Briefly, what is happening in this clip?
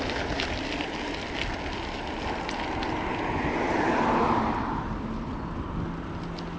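Cars driving past one after another on the road alongside, each one swelling and fading, over a steady rush of noise from the moving bicycle.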